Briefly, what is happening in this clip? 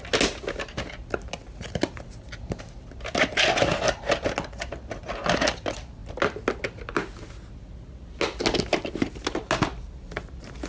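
Plastic VHS cassettes and clamshell cases being handled: irregular sharp clicks and clacks of hard plastic, with short bouts of plastic rustling and creaking between quieter gaps.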